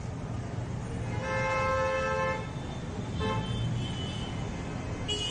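A vehicle horn sounds one steady blast of about a second, then a few shorter toots, over steady road traffic rumble.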